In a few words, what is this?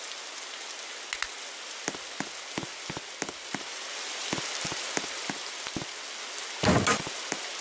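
knocks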